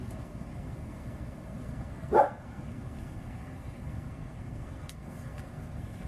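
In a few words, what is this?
dog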